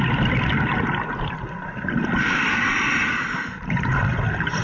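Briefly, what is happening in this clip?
Scuba diver breathing underwater through a regulator.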